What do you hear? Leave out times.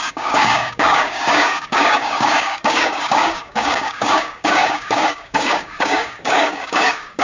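Milk squirting from a cow's teats into a bucket as the cow is milked by hand.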